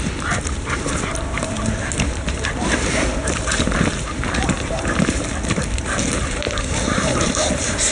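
Footsteps and a dog's paws crunching on a gravel path, a run of irregular short crunches.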